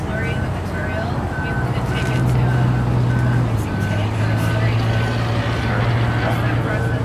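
A vehicle's reversing alarm beeping about twice a second, steady and high-pitched, over its engine running; the engine note shifts down about halfway through.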